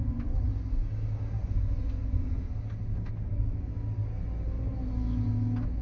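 CAT 320 hydraulic excavator's diesel engine running steadily and its hydraulics working, heard from inside the cab as the machine swings and digs, with a hum that swells and fades and a few faint clicks.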